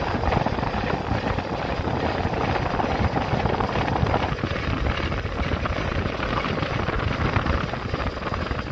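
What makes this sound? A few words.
wind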